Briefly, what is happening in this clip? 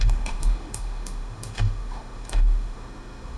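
Irregular clicking of a computer keyboard and mouse as shortcuts are pressed and edits made in 3D modelling software, with soft low thumps under the clicks and a faint steady hum.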